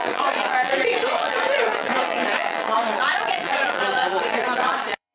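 Crowd chatter: many people talking at once in a large room, cut off by a brief gap of silence a little after four and a half seconds in.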